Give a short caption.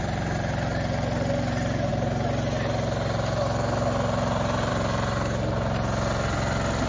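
An engine running steadily at idle, a constant low hum, with faint crowd voices underneath.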